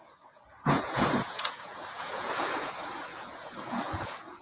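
Sea waves surging and washing over the rocks, a rushing swell that comes in about a second in and eases off near the end.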